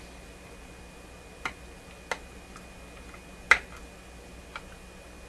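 A pointed metal pick clicking as it prods the hard, charred insulation of a burnt power cord: four sharp, separate taps, the loudest about three and a half seconds in.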